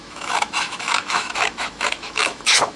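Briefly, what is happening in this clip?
Scissors cutting through a folded strip of paper along its creases.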